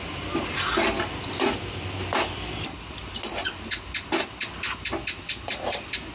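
A metal spatula scraping and knocking against a metal kadhai as it stirs a thick rice flour dough. A few loud strokes come in the first half, then quick strokes, about four a second, from about halfway through.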